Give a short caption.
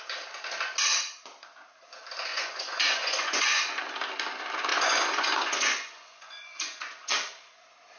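Motorcycle drive chain clinking and rattling in repeated bursts as its loose metal links are pulled off and handled.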